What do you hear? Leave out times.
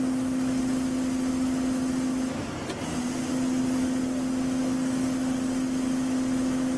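Daedong DPD350T vibratory pile driver running on a Hyundai R300LC-9A excavator's hydraulics.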